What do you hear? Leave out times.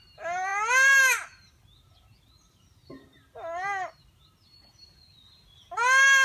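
Young goat kid bleating in distress while being castrated by hand.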